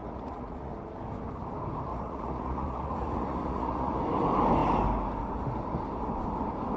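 Wind rushing over the camera microphone on a moving e-bike, with a steady rumble of road and tyre noise; it swells to its loudest about four and a half seconds in.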